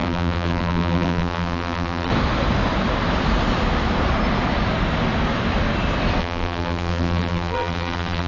[IIIV+tdr] - Vukov spomenik, plato
Serbia, 29 October 2011, 17:31